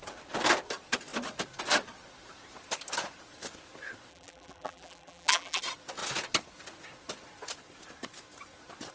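Scattered light clanks and knocks of scrap metal pieces being picked up and handled. They come in bunches about half a second in, around two and a half seconds in, and again around five and a half seconds in.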